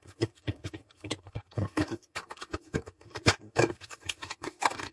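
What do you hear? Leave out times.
Quick, irregular plastic clicks and knocks as a yellow plastic electrical gang box is handled and a power cord is pushed into it and fitted, sped up to triple speed.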